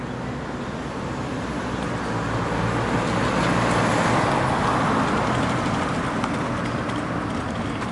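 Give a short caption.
A motor vehicle passing on a nearby road.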